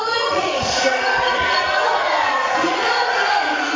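A ring announcer's amplified voice echoing in a large hall, drawn out over crowd noise, with a few low thumps about a second in.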